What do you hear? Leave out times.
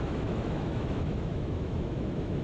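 Storm surf breaking and washing up a sandy shore.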